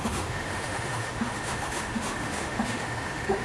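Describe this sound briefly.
Graphite pencil sketching on paper: quiet, scratchy strokes of the lead.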